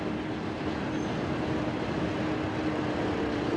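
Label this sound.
diesel locomotive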